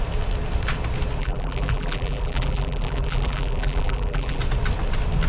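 Small Phillips screwdriver tip tapping and clicking against a laptop's plastic screen bezel: irregular light ticks, over a steady low hum.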